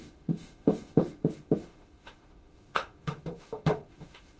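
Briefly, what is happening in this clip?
Wooden rolling pin rolling out baklava dough sheets on a floured wooden table: soft rubbing broken by wooden knocks.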